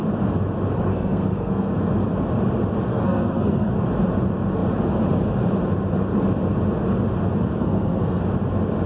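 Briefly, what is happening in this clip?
Car cabin noise while driving on a highway: a steady low rumble of engine and tyres on the road.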